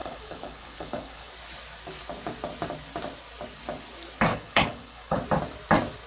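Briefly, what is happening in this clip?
Wooden spoon knocking and scraping around a non-stick frying pan while stirring chopped onions softening in oil, with a faint sizzle underneath.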